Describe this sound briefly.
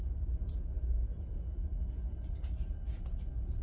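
Steady low room rumble, with a few light clicks and taps as folding pocket knives are lifted off a rubber mat and a slip joint is handled.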